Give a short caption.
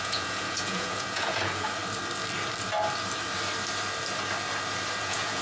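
Potato balls deep-frying in hot oil in a kadai: a steady, crackling sizzle.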